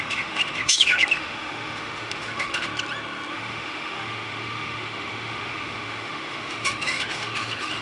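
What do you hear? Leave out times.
A flock of budgerigars chattering with many short chirps and squawks.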